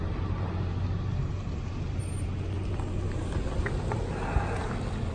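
Steady low rumble of car traffic in a parking lot, with a few faint clicks and a brief swell of tyre-like noise about four seconds in.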